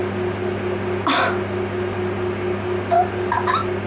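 A short, sharp, breathy vocal sound from a woman, like a hiccup or quick exhale, about a second in, over a steady low hum. A few small pitched vocal sounds follow near the end.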